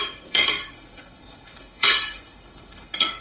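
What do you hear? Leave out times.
Metal spoon and fork clinking against a ceramic plate while eating.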